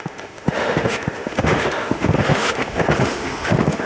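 Footsteps in snow along a trail, a run of steps starting about half a second in.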